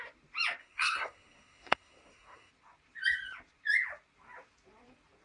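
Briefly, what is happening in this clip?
Week-old standard poodle puppies crying.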